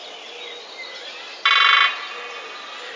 Wangeroogeweg, Münster, Germany - Woodpecker vs. metal lamp post
Recording using Zoom H5
Nordrhein-Westfalen, Deutschland, 7 April 2021